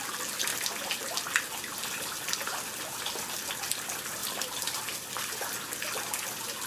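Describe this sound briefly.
Rain falling steadily in a thunderstorm: an even hiss full of fine drop ticks.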